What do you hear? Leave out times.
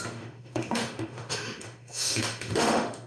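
A kitchen knife and a wooden cutting board knock and clatter while needlefish are chopped and the board and knife are shifted about.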